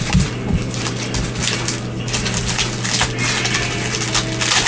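Trading cards being handled in gloved hands: cards shuffled, slid and tapped against each other and the table. There is a sharp click about half a second in and a quick run of louder clicks near the end, over a steady low hum.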